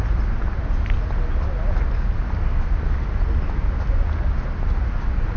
Ascolto il tuo cuore, città. I listen to your heart, city. Chapter CXIII - December afternoon at Valentino park in the time of COVID19: soundwalk
"December afternoon at Valentino park in the time of COVID19": soundwalk
Chapter CXLVIII of Ascolto il tuo cuore, città. I listen to your heart, city
Thursday, December 17th 2020. San Salvario district Turin, to Valentino, walking in the Valentino Park, Turin, about six weeks of new restrictive disposition due to the epidemic of COVID19.
Start at 1:45 p.m. end at 2:36 p.m. duration of recording 50’48”
The entire path is associated with a synchronized GPS track recorded in the (kmz, kml, gpx) files downloadable here:
17 December, ~14:00